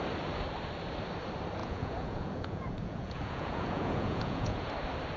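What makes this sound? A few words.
wind and surf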